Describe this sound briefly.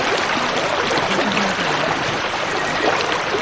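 Steady rush of water from a shallow, rocky river as a car drives slowly through it.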